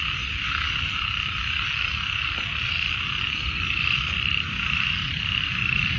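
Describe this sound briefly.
A dense chorus of frogs calling, steady throughout.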